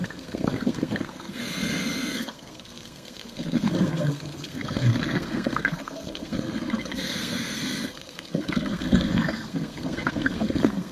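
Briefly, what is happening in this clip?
Scuba diver breathing through a regulator underwater.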